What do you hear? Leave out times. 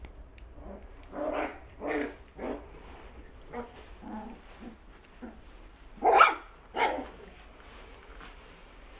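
Puppies at play, giving short yips and whines throughout.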